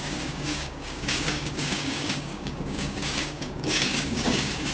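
Clear plastic parts bag crinkling and rustling irregularly as it is handled and turned over.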